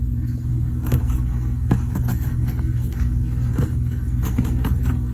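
Young sulcata tortoise biting and munching a dandelion: small, irregular crunching clicks over a steady low hum.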